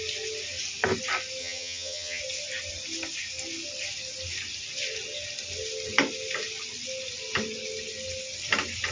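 Food frying in oil in a nonstick pan, a steady sizzle, with several sharp clicks of a metal spatula against the pan, the loudest about two-thirds of the way through.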